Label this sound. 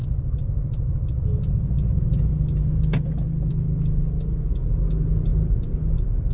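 car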